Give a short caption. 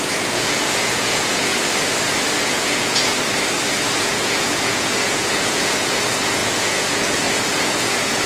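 Steady rushing water noise with a faint, even hum, from an aquarium's filtration and aeration running.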